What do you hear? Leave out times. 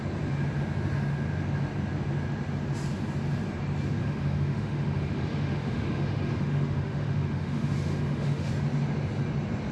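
Inside an NS VIRMm double-deck electric train running at speed: a steady rolling rumble of the wheels on the rails with a low hum, broken by a few short clicks.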